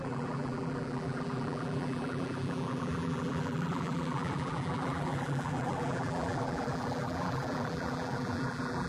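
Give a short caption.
Turboprop military transport aircraft engines and propellers droning steadily.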